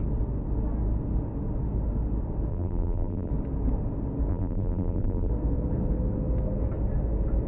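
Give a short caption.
Hokuriku Shinkansen train heard from inside the passenger car as it pulls away: a steady low running rumble.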